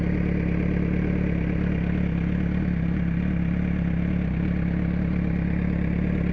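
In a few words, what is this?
motorcycle engine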